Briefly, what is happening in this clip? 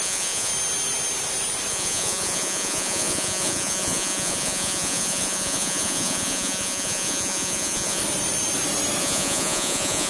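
Turbomeca Palouste gas-turbine air-start unit running with a steady high whine.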